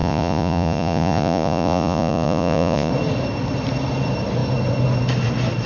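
Steady low rumble of a running engine, its pitch settling slightly lower about three and a half seconds in, with a faint steady high whine and a few faint clicks.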